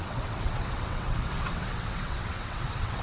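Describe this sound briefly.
Wind buffeting the microphone over the steady rush of surf churning around the pier pilings.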